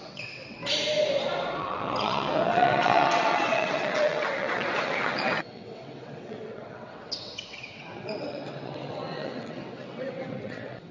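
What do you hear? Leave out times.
Badminton doubles rallies in a large indoor hall: repeated sharp racket strikes on the shuttlecock and players' footwork on the court, over crowd chatter.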